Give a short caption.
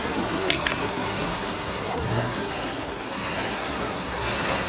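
Surf washing and breaking against the granite rocks of a jetty, under steady wind noise on the microphone.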